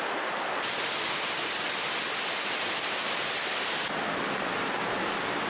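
Steady rushing outdoor noise, with no distinct events. A brighter hiss cuts in abruptly about half a second in and cuts out just as abruptly about three seconds later.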